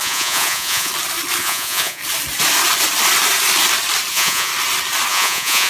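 Crinkly wrapping rustling and crinkling continuously as it is pulled off an item by hand.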